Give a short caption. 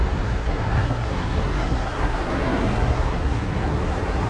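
Wind buffeting the microphone over the rush of surf breaking on the rocky shore: a steady, loud wash of noise with a heavy low rumble.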